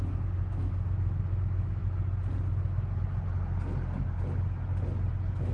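A large vehicle engine idling steadily, a constant low hum.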